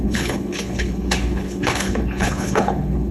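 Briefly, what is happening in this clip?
A cat pulling up its rubber feeding mat, the mat and its small food bowls shifting on a wooden floor: a quick run of light clicks and scrapes, over a steady low hum.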